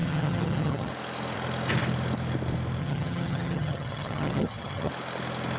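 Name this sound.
engine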